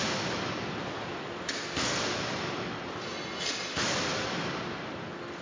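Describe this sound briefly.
Anyang C86Y-450KJ fully hydraulic closed-die forging hammer striking hot metal in the die.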